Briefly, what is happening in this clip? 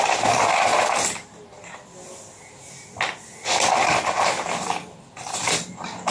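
Cardboard jigsaw puzzle pieces being sifted and slid about by hand on a tray: bursts of rustling and light clicking.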